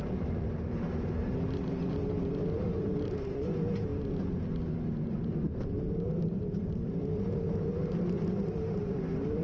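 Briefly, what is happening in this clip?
Can-Am Maverick XRC 1000 side-by-side's V-twin engine running under way, its pitch rising and falling again and again as the throttle is worked.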